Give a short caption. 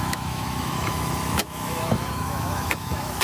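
A car engine idling steadily, with a few sharp clicks and knocks spread through, the hood being unlatched and raised.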